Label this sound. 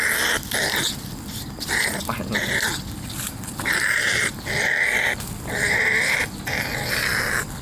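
ferret badger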